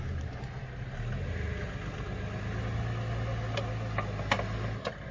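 Off-road 4x4's engine pulling steadily under load, easing off about five seconds in, with a few sharp knocks near the end.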